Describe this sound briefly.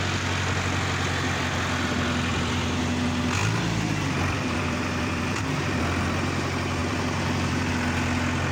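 Diesel engine of a New Holland farm tractor running steadily as it plows snow with a front blade.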